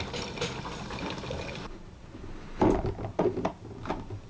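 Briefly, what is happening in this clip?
Clicks and clatter as the portafilter is fitted to a small Moritz espresso machine.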